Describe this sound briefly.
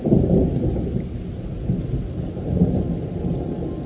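Thunderstorm: faint rain hiss.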